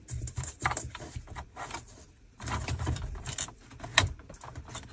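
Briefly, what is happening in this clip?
Irregular light clicks, taps and rustles of hands working a charging cable through the insulation-lined tunnel under a car's centre console and pressing on the plastic console trim.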